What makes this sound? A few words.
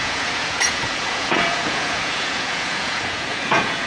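steam train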